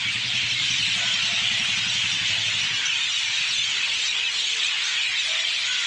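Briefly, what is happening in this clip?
A dense, unbroken chorus of many birds chirping at once, high-pitched and steady.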